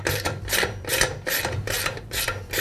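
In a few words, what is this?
screwdriver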